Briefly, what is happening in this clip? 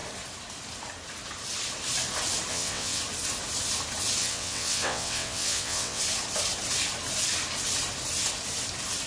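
Heavy rain falling on a paved yard and splashing into a water-filled tub.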